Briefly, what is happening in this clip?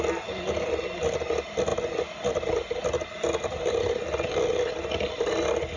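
Electric mixer running steadily while it mixes cookie dough.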